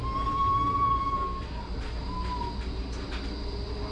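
HermeLijn tram running, a steady low rumble heard from inside its rear cab. Near the start a thin high tone holds for about a second and a half, a shorter one follows just after two seconds, and a lower whine rises slowly near the end.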